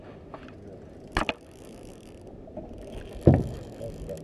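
Conventional boat fishing reel being handled and cranked, its gears and pawl ticking, with a sharp knock about one and a half seconds in and a heavier thump a couple of seconds later.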